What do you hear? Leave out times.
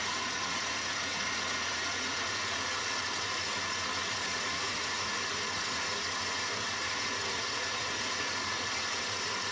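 Milling machine running with an end mill cutting a metal plate, a steady mechanical whirr of the spindle and cutter.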